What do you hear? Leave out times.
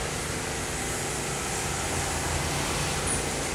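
Steady city street traffic noise: the hum of idling and passing motor vehicles, with engine drone held on long steady tones.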